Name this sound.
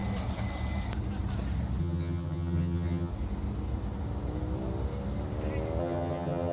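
car engine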